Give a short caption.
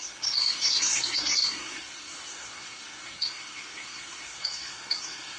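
Small garden birds chirping.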